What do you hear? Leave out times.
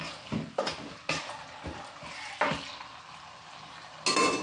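A plastic spatula stirring and scraping pork pieces around a nonstick pot, with irregular knocks against the pot and a faint sizzle as the meat fries.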